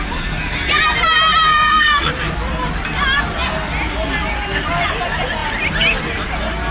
Tempelhofer Feld, Berlin, Deutschland - sounds from the field, heard in an entrance
at the buildings near Oderstraße, sounds from passers-by an the distant crowded field, heard in a small entrance
(SD702, Audio Technica BP4025)